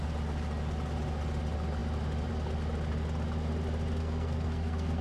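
All-terrain vehicle's engine running at a steady low drone as it drives through a river.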